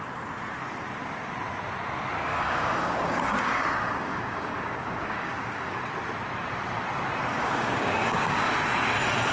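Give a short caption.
Twin-engine jet airliner passing low overhead on landing approach.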